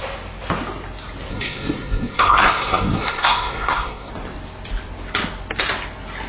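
Jack Russell terrier eating from a stainless steel bowl in a metal stand: scattered clinks and ticks against the bowl, the loudest cluster about two seconds in, over a low steady hum.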